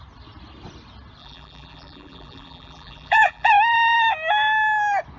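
Rooster crowing once, a cock-a-doodle-doo starting a little past halfway: a short opening note, then a long held call that steps down in pitch partway through before stopping.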